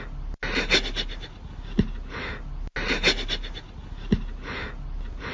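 Soft breathy sniffs as a cat sniffs at a sock-covered foot, with a brief faint low sound. The same short stretch repeats about every two and a half seconds.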